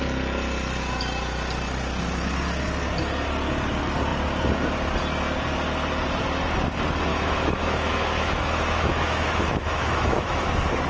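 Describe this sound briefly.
Motorcycle engine running as the bike rides along a road, with a steady rush of wind on the microphone.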